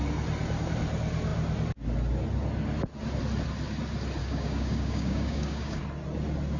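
1953 Westinghouse automatic washer running just after being switched on: a steady electric-motor hum with a hiss of water, and one sharp click about two and a half seconds in.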